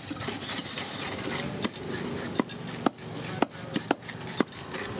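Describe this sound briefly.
Scales being scraped off a large murrel (snakehead) fish with a flat metal blade on a wooden block. Rasping scraping strokes.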